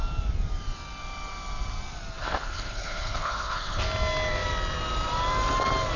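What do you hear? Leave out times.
Electric motor and propeller of a 1200 mm GeeBee RC model plane whining at low throttle on the landing approach, its pitch shifting and falling off. Wind rumbles on the microphone throughout.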